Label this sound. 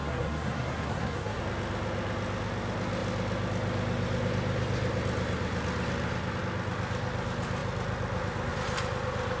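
diesel railcar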